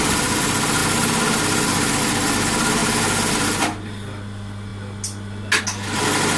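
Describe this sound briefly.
Sewing machine running steadily as it stitches an embroidered appliqué flower onto fabric.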